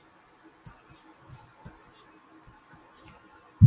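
Sparse light clicks and taps of a stylus writing by hand on a tablet screen. A single low thump comes near the end.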